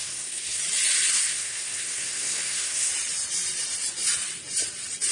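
Roasted rice grains pouring and sliding out of a metal pan onto a steel plate, making a steady hiss of many small grains landing, with a few sharper rattles near the end.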